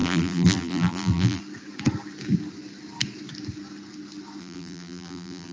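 A quick run of sharp clicks and knocks for about two seconds, then a few scattered clicks, over a steady low hum.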